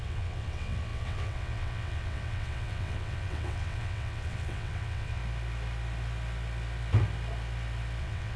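Steady low hum, with one brief thump about seven seconds in.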